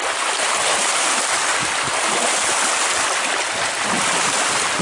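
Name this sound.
lake waves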